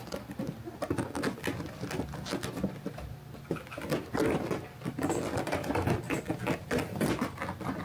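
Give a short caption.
Kittens' paws and claws scrabbling on a felt cat cave: irregular soft taps, patters and scratches as they clamber about.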